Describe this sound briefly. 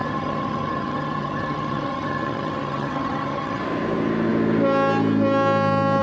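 A steady engine drone.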